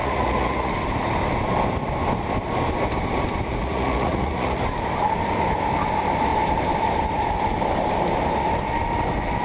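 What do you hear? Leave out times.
Racing kart engine running hard, its whine rising and falling in pitch as the kart accelerates and slows.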